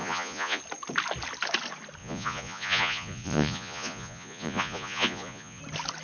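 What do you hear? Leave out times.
Kayak paddling on a river: paddle blades dipping and splashing through the water.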